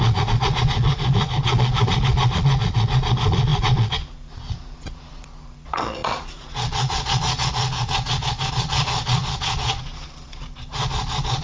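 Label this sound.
metal file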